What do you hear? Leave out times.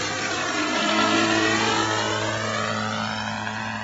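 OS 40-class two-stroke model aircraft engine running steadily at high revs as the radio-control plane passes.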